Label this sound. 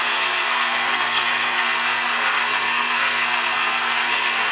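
citrus juicer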